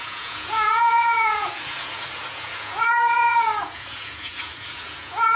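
Cat meowing three times, long drawn-out meows of about a second each that rise and then fall in pitch, while it is showered with a handheld shower head; the steady hiss of the shower spray runs underneath.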